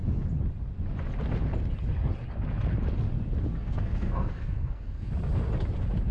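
Wind buffeting a GoPro microphone as a mountain bike rolls down a dry, rocky dirt trail, with a steady low rumble and frequent small knocks and rattles from the bike over rough ground.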